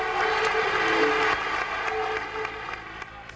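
Crowd cheering and applauding, fading out toward the end.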